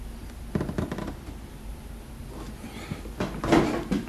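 A few soft knocks and rustles from a cardboard toaster box being handled and set aside on a kitchen counter.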